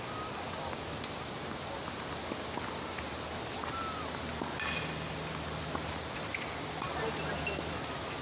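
Steady, finely pulsing high-pitched chorus of insects such as crickets or katydids from the surrounding trees, with a few sharp knocks about halfway through and a quick cluster of them near the end.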